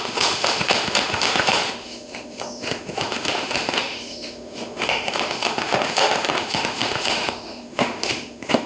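A tarot deck being shuffled by hand: rapid crisp clicks and taps of cards in two spells, sparser in between, before cards are drawn and laid on the cloth.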